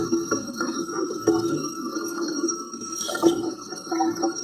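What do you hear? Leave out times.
Hap40 steel knife blade stroking back and forth on a wet vitrified CBN waterstone, with water from a tap running into the sink. Short clicks and a few dull knocks come through.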